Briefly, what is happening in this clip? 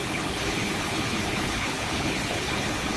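Circular knitting machines running together: a steady, even mechanical din with a faint high tone through it.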